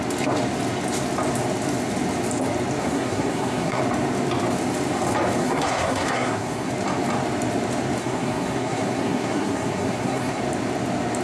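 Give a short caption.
Beaten eggs frying in hot oil in a frying pan, with a steady sizzle.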